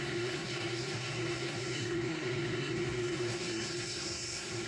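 SawStop table saw running steadily with a constant hum, cutting a groove along a wooden corner post.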